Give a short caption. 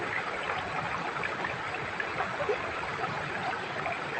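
Shallow rocky stream flowing over stones below a small waterfall: a steady watery rush flecked with small bubbling splashes.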